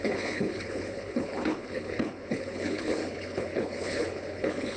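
CAT 302.5C mini excavator's diesel engine running steadily, under frequent irregular knocks and scrapes, about two or three a second, as sand is dug and shovelled.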